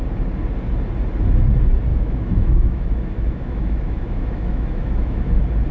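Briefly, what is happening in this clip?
Car driving along a road: a steady low rumble of road and engine noise.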